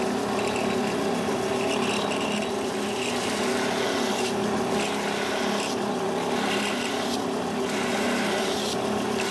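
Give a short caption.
Belt sander running loudly and steadily, a wooden hat jack end block held against the moving belt and sanded down to a marked line. The hiss of the belt on the wood swells and fades several times as the block is worked.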